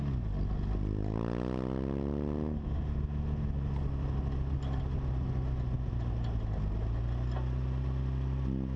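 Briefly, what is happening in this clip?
Engine of a tube-frame off-road buggy running under load on a bumpy dirt trail. Its revs climb sharply and drop back several times. Short knocks and rattles from the chassis run through it.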